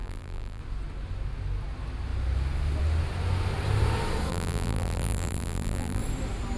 in front of the Bus stop, Sony PCM D50 + Soundman OKM II
Taipei City, Taiwan, 30 September, ~15:00